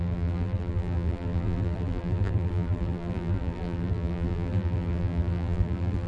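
Cabin noise of a Boeing 787-8 rolling along the runway after touchdown: a loud, steady rumble of its GEnx engines and wheels on the runway, with a faint steady whine. A short click sounds about two and a half seconds in.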